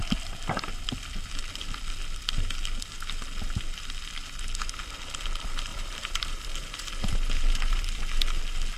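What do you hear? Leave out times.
Underwater reef ambience: a dense, steady crackle of small clicks over a low hum, with a few soft knocks scattered through it.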